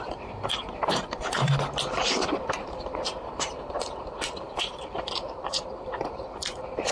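A person eating chicken curry and rice close to the microphone: irregular wet chewing clicks and mouth smacks, a few a second, with a louder cluster near the end.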